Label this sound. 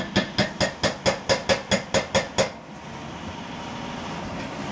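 hydraulic hammer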